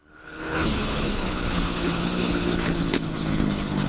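Yamaha WR250R's single-cylinder four-stroke engine running at a steady cruise, heard from on the bike itself, fading in over the first second. Two sharp knocks about three seconds in.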